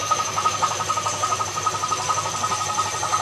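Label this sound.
motor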